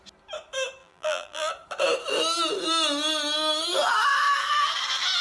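A man laughing hard: a few short bursts, then about two seconds in a long, high, wavering wail of laughter that turns hoarse and breathy.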